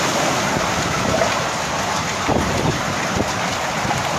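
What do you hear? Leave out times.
Heavy rain mixed with hail pouring down on the street and rooftops: a loud, steady hiss dotted with many small hits.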